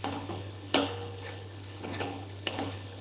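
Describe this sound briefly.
A steel spoon stirring and scraping around a metal kadai, mixing a spiced onion-garlic-ginger paste that is frying in oil.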